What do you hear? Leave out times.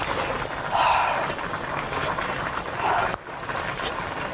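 A pot of Korean army stew (budae-jjigae) at a steady boil, a constant bubbling hiss.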